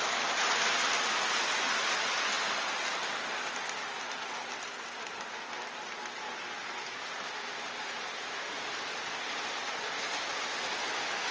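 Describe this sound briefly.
Two coupled Lionel ALCO diesel locomotive units from the 1960s running on three-rail O-gauge track.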